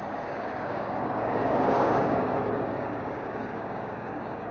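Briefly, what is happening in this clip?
Outdoor street recording played back.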